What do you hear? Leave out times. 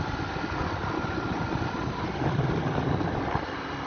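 Motor scooter riding along a road.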